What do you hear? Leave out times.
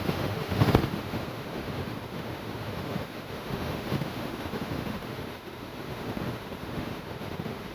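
Shopping-mall ambience heard through a phone's microphone as it is carried: a steady, shifting wash of noise, with one sharp knock late on.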